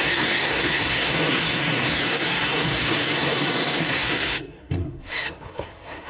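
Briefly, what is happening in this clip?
Cordless drill spinning a wire wheel brush against rusty bolt heads and threads, scrubbing off decades of rust and crud.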